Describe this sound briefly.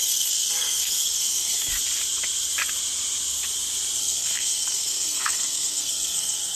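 Loud, steady, high-pitched buzzing of an insect chorus in forest, with scattered clicks.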